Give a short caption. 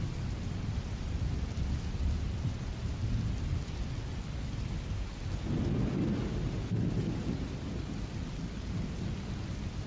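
Steady rain hiss with three low rolls of thunder swelling and fading.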